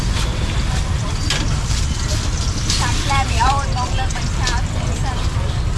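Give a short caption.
Busy street-market ambience: scattered voices of people talking over a steady low rumble of traffic.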